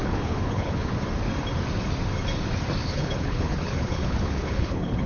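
Steady city street noise with a heavy low rumble and faint scattered ticks. The sound changes abruptly about five seconds in.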